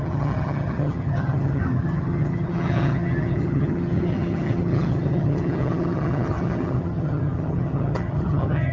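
A field of dirt-track race cars circling the oval together, their engines a steady, loud, low drone with no sharp rise or fall: the pack rolling around in its starting lineup before the green.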